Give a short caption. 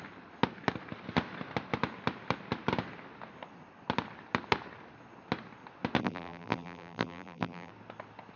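Fireworks: long runs of rapid sharp crackling pops from low crackling effects.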